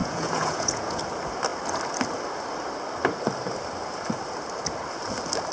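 Water lapping and trickling around a sea kayak's hull in shallow water, with scattered small splashes and drips from paddles.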